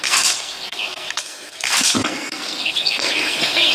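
Several sharp gunshots at uneven spacing, the loudest near the end, with birds chirping faintly between them.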